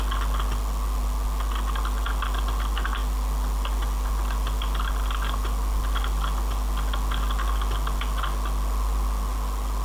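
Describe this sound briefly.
Computer keyboard typing in quick runs of keystrokes broken by short pauses, over a faint steady low hum.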